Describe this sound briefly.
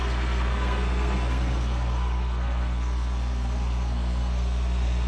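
Chevrolet C6500 rollback truck's engine idling steadily.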